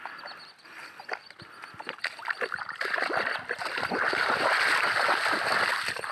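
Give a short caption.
Feet sloshing and squelching through shallow water and soft mud.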